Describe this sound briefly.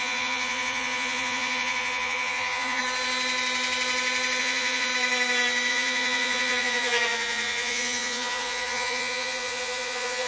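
Dremel rotary tool with a felt buffing wheel running at steady speed, a constant high whine, polishing the engagement surfaces of AK-47 trigger parts.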